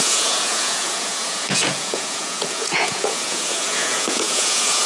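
Sautéed onion, garlic and carrot with soy sauce, ketchup and sugar sizzling steadily in a stainless steel pan, with a few light clicks and knocks scattered through.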